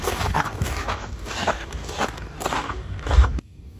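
Footsteps on a dry dirt trail through grass, about two steps a second, over a low rumble, with one louder knock near the end before the sound cuts off suddenly.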